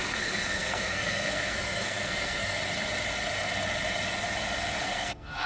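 Tap water running steadily into an electric kettle, stopping abruptly about five seconds in.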